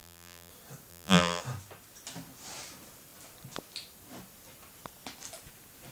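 A man coughs about a second in, followed by a smaller cough, among scattered sharp clicks and taps of playing cards being handled and laid on a table.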